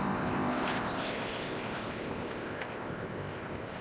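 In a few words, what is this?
traffic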